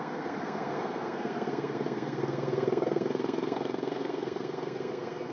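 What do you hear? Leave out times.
Steady hum of distant motor traffic.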